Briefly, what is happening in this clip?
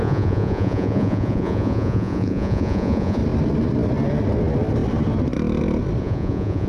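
Many dirt bike engines running close together, their pitches rising and falling over and over as the throttles are blipped and revved, including the rider's own KTM SX125 125cc two-stroke.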